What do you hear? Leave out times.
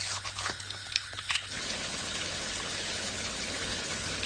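Mutton frying over a high gas flame in an aluminium kadai.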